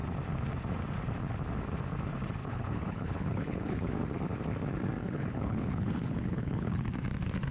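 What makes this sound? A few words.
firecrackers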